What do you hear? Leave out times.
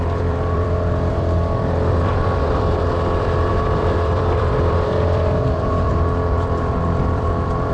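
Yamaha two-stroke outboard motor running steadily at a constant speed, pushing a small aluminium jon boat over the water. It holds an even, unbroken note throughout, running rock solid.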